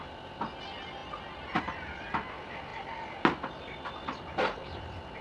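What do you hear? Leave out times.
Handling of a tin can while wet cloth is wrapped and pressed around it.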